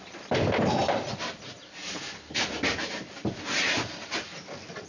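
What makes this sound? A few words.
power drill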